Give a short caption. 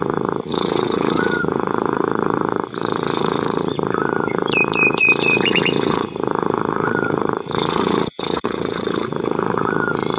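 Domestic cat purring loudly and steadily in regular pulses.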